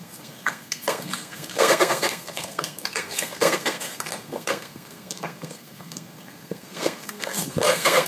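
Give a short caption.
Piglet eating from a bowl: wet, irregular smacking and chewing sounds in bouts, with short quieter pauses between them.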